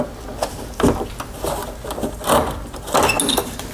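Plastic clicks and scraping of a xenon headlight bulb's twist-lock retainer being turned and the bulb worked out of the headlight housing, with the sharpest clicks in the middle and quieting near the end.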